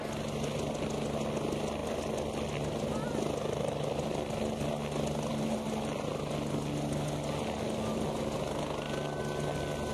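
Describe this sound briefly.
A rescue helicopter hovering low, its turbine engines and rotor running steadily: a constant dense noise with steady low tones and a fast rotor beat underneath.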